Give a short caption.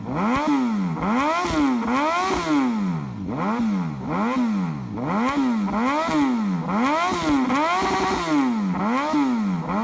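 Suzuki GSX-S1000's inline-four engine revved while standing still, breathing through a full aftermarket exhaust system with a Black Knight muffler.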